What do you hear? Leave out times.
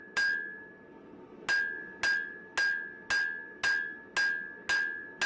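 Hand hammer forging red-hot coil-spring steel on an anvil, each blow giving a sharp strike with a clear high ring from the anvil.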